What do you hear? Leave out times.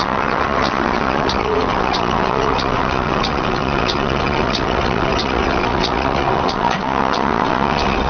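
A Jeep's engine running on the move, heard from on board, with road noise; the engine note shifts and drops several times as speed changes.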